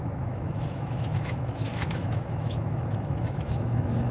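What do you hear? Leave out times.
Paper rustling and light taps from handling cut paper hearts and a folded paper card.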